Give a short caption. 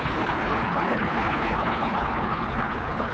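Distant jet engine noise from a twin-engine Airbus A330-300 on its takeoff roll at takeoff thrust.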